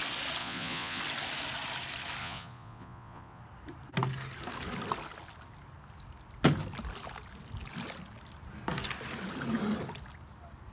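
Wet clay slurry swishing and sloshing as a steel garden rake is dragged through it in a metal wheelbarrow, with a few sharp knocks of the rake against the wheelbarrow, the loudest about six seconds in.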